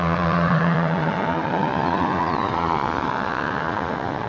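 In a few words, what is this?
train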